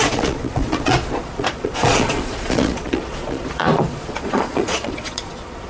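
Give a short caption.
Hands rummaging among hand tools: irregular rubbing, scraping and clattering.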